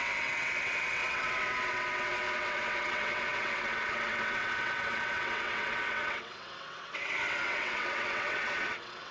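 Angle grinder with a cutting disc cutting into the steel inner race of an old wheel bearing: a steady whine whose pitch sags a little under load. The cut eases off briefly about six and a half seconds in and again near the end. It is cutting a shallow notch to loosen the race so it can be split off with a chisel.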